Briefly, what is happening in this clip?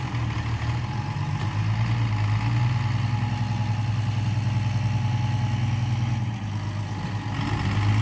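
Diesel engines of a Zetor 12245 and a John Deere 6140R tractor running under heavy load, revving up and dropping back several times as they strain to pull the mired John Deere and its loaded trailers out of the mud.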